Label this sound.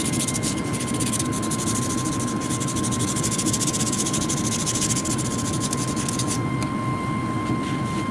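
machine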